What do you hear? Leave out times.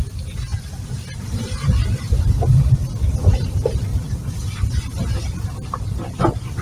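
Car cabin noise while driving slowly over a rough, muddy dirt road.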